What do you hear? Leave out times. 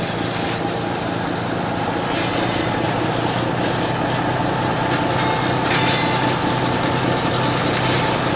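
LDH-Faur diesel-hydraulic shunting locomotive running steadily under load as it moves a rake of freight hopper wagons at walking pace, getting louder as it nears.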